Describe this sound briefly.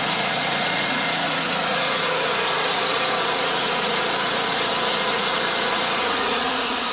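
John Deere Z930M zero-turn mower's engine idling steadily.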